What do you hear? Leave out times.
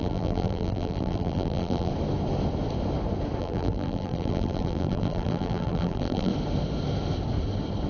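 Loud, steady wind rush over the microphone of a camera on a road bike descending at speed.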